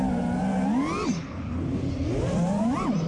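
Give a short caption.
FPV racing drone's brushless motors whining.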